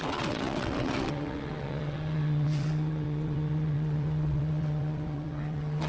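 Rear-loader garbage truck running fast, with dense crackling and clatter, then abruptly settling to a steady low idle hum about a second in. A short hiss comes about two and a half seconds in and a single knock near the end.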